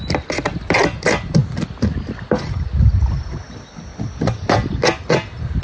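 Knife cutting and scraping along a char fillet to take off the rib bones: a run of short, sharp scraping strokes, irregular, a few a second.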